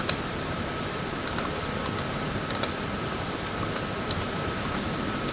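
Computer keyboard being typed on, faint keystrokes coming a few at a time at irregular intervals. Underneath is a steady background hiss with a faint, thin steady whine.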